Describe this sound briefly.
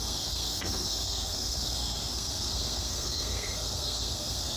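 Backyard ambience at dusk: a steady high-pitched insect chorus over a low rumble.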